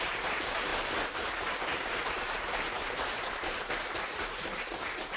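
Audience applauding steadily in a small room.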